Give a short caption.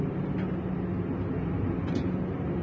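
Engine of a vehicle running steadily as it drives slowly over a broken, potholed road, with scattered knocks and rattles from the bumps.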